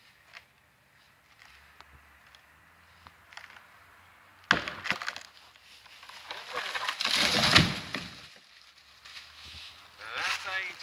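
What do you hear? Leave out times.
A rotten dead tree giving way.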